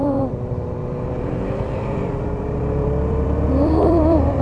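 Motorcycle engine running under way, with road and wind noise. Its note rises slowly, and it grows louder over the last couple of seconds as the bike picks up speed.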